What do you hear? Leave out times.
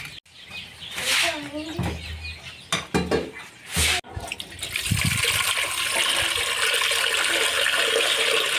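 Water running and splashing as a steady hiss.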